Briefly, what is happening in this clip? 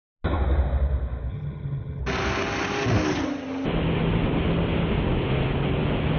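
Two BMW cars, an M340 and a 540, racing side by side at full throttle, heard mostly from a car-mounted camera: a steady engine drone under heavy wind and road rush.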